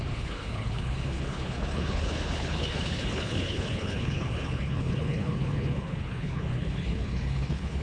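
Road traffic: cars and a pickup truck driving past close by, engines running and tyres hissing on the road, one vehicle passing loudest about two and a half seconds in.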